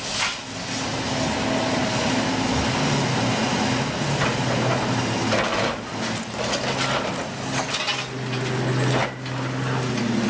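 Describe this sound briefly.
Hydraulic excavator's diesel engine running throughout, its pitch rising and falling as it works the arm under load. Now and then there are knocks and crunches of brick and timber debris being pulled down.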